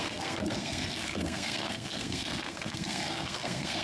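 Stand-up paddleboard paddle strokes in canal water: splashing and dripping from the blade, with two louder strokes about half a second and one and a half seconds in.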